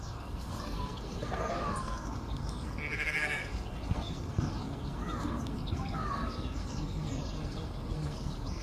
In a forest, birds singing, sheep bleat and kids have fun.
Ottignies-Louvain-la-Neuve, Belgium